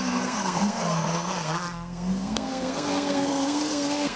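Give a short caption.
Rally car engine revving hard on a snow-covered stage, its pitch climbing and dropping again and again as it shifts through the gears. The sound breaks off abruptly several times where clips are cut together.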